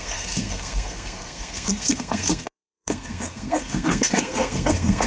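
Stone pestle crushing and grinding peppercorns, clove, cumin and garlic in a volcanic-stone molcajete: irregular gritty scrapes and crunches, starting after a quiet second or two and cutting out briefly near the middle.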